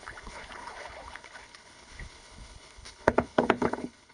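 Sea kayak handled at the dock pilings: low bumps and knocks of paddle and hull with faint water sounds, then a quick run of sharp, loud knocks a little after three seconds in.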